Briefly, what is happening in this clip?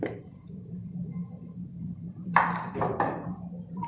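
Flour tipped from a plastic measuring cup into a stainless steel bowl, with a few light knocks of cup and hand against the steel.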